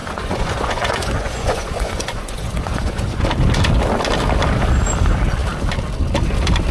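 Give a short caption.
Hitway BK10S folding fat-tyre e-bike going down a rough, rocky trail: many quick knocks and rattles from the bike jolting over stones, over a steady low rumble of tyres and wind.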